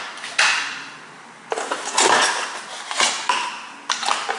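Plastic yogurt cups being pulled out of a cardboard multipack tray and set down on a counter: a string of light knocks, clicks and scrapes at an uneven pace.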